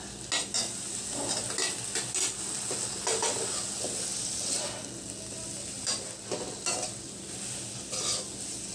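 Perforated steel spatula scraping and knocking against a kadai (wok) while fried potato pieces are stirred and sautéed into the spice masala. Short, irregular scrapes come about once a second over a steady low sizzle.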